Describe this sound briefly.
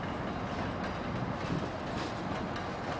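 MBTA commuter rail train rolling past on the tracks, with steady wheel and rail noise.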